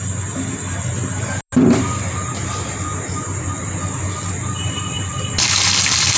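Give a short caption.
Sliced onions frying in hot oil on an iron tawa.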